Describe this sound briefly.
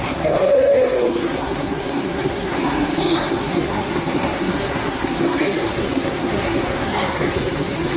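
Steady rush of water from water-park fountains and pool, under the chatter and calls of many people and children around the pool.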